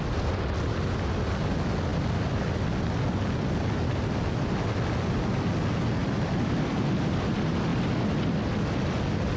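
Steady, loud wind rumble on a camera mounted outside a moving car, mixed with road noise.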